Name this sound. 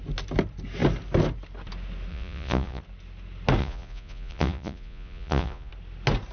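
knife stabbing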